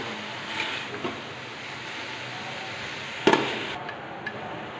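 Chopped vegetables sizzling in a hot aluminium pot as a spatula stirs them, with scraping and small clicks and one sharp knock of the spatula against the pot about three and a half seconds in.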